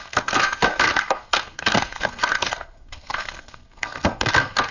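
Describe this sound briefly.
Bare hands crushing and crumbling thick blocks of dry reformed gym chalk.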